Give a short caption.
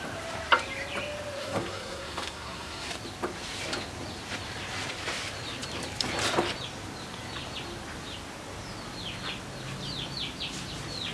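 Irregular metallic clinks and knocks of tools and parts being handled on a stopped diesel engine during repair.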